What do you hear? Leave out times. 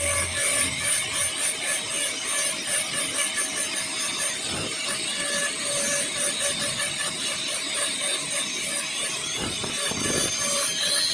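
Dental high-speed handpiece with a tapered diamond bur grinding the occlusal surface of a plastic typodont molar, reducing the lingual cusp for a full metal crown preparation. It makes a steady whine with fast pulsing grinding.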